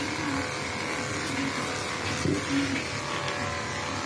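Steady whir of an electric pet-grooming machine running while a long-haired cat is groomed, with a short dull thump about two and a half seconds in.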